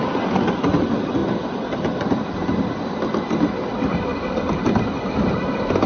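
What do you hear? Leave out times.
Ride-on miniature railway electric locomotive running along the track.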